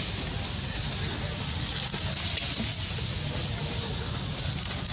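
Outdoor ambience: a steady low rumble with a high hiss, and a few faint, short, high-pitched chirps or squeaks about two and a half seconds in.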